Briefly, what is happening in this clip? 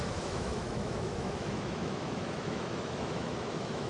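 Ocean surf.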